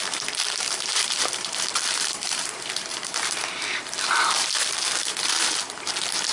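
Thin plastic packaging bag crinkling and crackling as it is opened by hand, in an irregular run of rustles, with the sharpest crackles a little past four and five seconds in.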